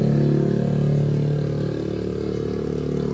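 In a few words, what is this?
engine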